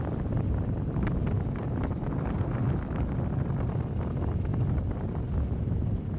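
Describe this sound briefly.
Motorcycle riding along a dirt track: steady, heavy wind rumble on the microphone with the bike's engine running underneath.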